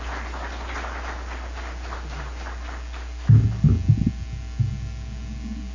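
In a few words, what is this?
applause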